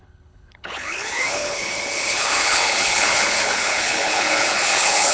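Flex FX2141R 24-volt brushless rear-handle circular saw with a 7-1/4-inch blade, starting about a second in with a rising whine as it spins up, then cutting loud and steady through pressure-treated 2x lumber without bogging down.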